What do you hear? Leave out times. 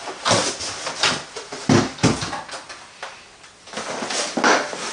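Cardboard box being opened and handled: irregular knocks, clicks and rustles of flaps and card.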